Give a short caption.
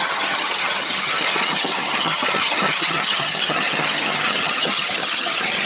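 LSWR T3 class 4-4-0 steam locomotive No. 563 and its train passing close by, with a steady loud hiss of steam and the rattle of carriage wheels on the rails.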